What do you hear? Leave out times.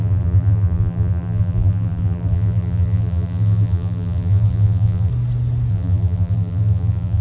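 Low, steady rumble of a freight train's diesel locomotives running.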